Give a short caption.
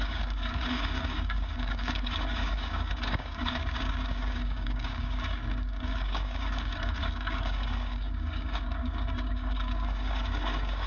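Mitsubishi Lancer Evolution IX rally car's turbocharged four-cylinder engine running hard on a gravel stage, heard from inside the stripped cabin, mixed with tyre and gravel noise from the underbody. A steady din with small scattered ticks of stones.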